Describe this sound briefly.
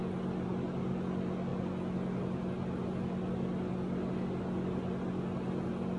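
A steady droning hum with a constant rushing noise from a running machine, unchanging throughout.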